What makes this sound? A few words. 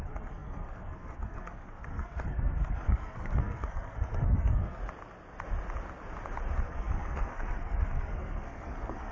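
wind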